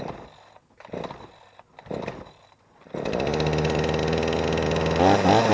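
Gas chainsaw with a 20-inch bar being pull-started: three pulls of the starter cord, then the engine catches about three seconds in and runs, revved up and down briefly near the end. The saw came back as a return marked 'will not start', yet it starts and runs.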